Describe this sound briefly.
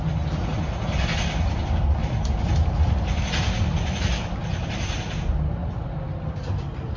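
Cabin noise inside a Mercedes-Benz eCitaro articulated electric bus on the move: a steady low rumble from the road, with creaks and rattles from the body and fittings.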